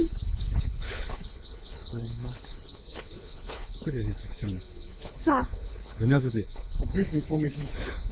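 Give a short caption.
Insects trilling in a steady high-pitched chorus with a rapid, even pulse. Voices talk faintly underneath.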